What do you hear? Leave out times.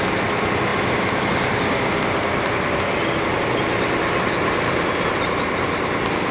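Dump truck driving at steady speed, its diesel engine running with road and tyre noise and no change in pace.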